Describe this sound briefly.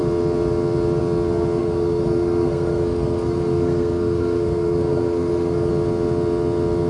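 Boeing 717 cabin noise in flight: the rear-mounted Rolls-Royce BR715 turbofans and the airflow make a steady roar, with a strong held hum of several tones over it.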